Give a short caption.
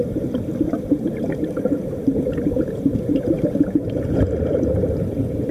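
Muffled underwater rumble and gurgling of air bubbles, with a steady crackle and no clear single event.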